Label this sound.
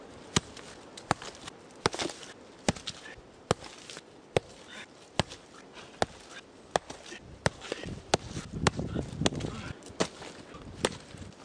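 sledgehammer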